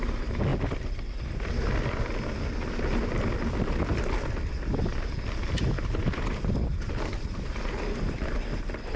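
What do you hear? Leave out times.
Wind buffeting the microphone and tyres rolling over dirt as a Santa Cruz Megatower CC full-suspension mountain bike runs downhill at speed, with frequent rattles and knocks from the bike over bumps. It eases off briefly a few times.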